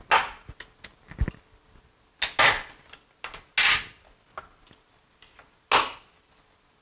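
Handling sounds of a plastic clamp meter: a series of sharp clicks and knocks as it is brought in, its jaws opened and clamped around a wire, and it is set down on a wooden bench, over a faint steady hum.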